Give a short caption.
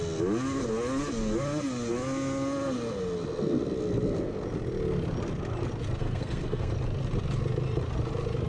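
Honda TRX250R's two-stroke single-cylinder engine being ridden hard, its pitch rising and falling again and again as the throttle is opened and closed.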